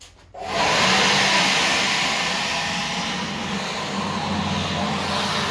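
Ryobi 40-volt battery leaf blower switched on: after a couple of faint clicks it starts abruptly about half a second in and runs steadily, a loud rush of air over a low motor hum.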